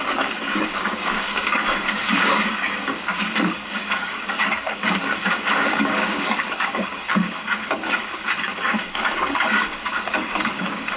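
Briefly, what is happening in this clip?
Irregular knocking and clattering from oyster tonging off a small boat: wooden tong handles and catch knocking against the boat.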